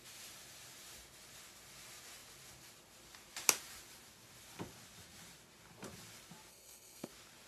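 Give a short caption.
Seasoning shaken from a shaker bottle over ground meat in a pan.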